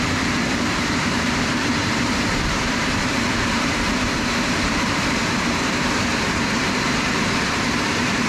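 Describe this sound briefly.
Drying blowers of a Christ Cadis C17 rollover car wash, blowing air in a loud, steady rush with a low hum and no let-up.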